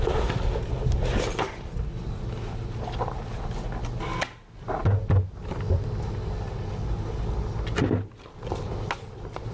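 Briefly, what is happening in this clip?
Close rustling and handling noise.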